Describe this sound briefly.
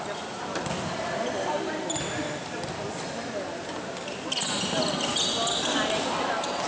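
Basketball game in an echoing gym: a ball bouncing on the wooden court, sneakers squeaking and players and spectators calling out.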